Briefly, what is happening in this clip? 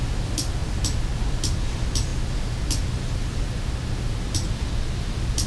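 Computer mouse button clicking: about nine light clicks at irregular intervals, some in pairs, over a faint low hum.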